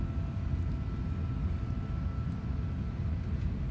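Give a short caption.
Steady low rumble inside an airliner cabin with the engines running on the ground, the level even throughout, with a faint steady whine over it. Faint voices of other passengers are in the background.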